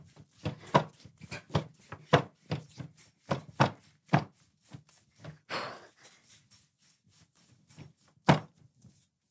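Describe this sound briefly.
Rope pulled up hand over hand and dropping in coils onto a pile on a wooden desk.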